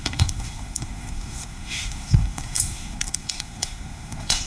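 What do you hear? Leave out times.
Scattered small clicks, taps and soft scraping of hands handling LEGO plastic pieces, a sticker and a hobby knife while a sticker is fitted to a clear windscreen piece and the piece is fitted to a toy ambulance.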